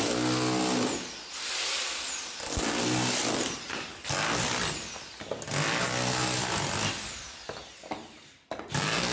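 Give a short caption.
TOPSHAK TS-HD1 electric rotary hammer with a chisel bit chipping out a hollow clay brick wall.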